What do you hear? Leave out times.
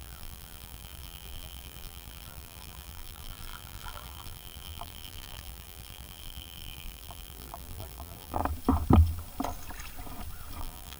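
A small hooked bass splashing at the surface as it is reeled in to the side of the boat.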